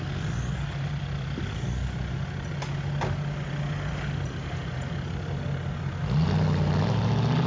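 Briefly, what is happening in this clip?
Toyota Land Cruiser HDJ80's straight-six turbo diesel running under load off-road.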